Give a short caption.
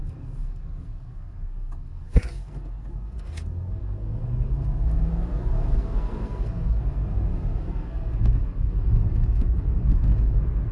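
Car engine speeding up.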